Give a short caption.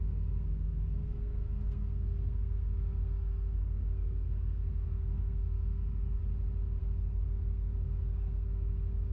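Tadano crane's diesel engine running steadily under load, heard from inside the operator's cab, with a steady hydraulic whine over it during the girder lift.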